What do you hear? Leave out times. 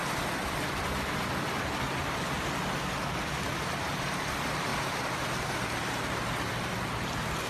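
Waves and surf washing steadily on a rough sea.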